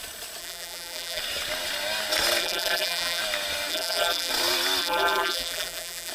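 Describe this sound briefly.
KTM enduro motorcycle engine revving up and down as it rides a dirt trail, heard faintly.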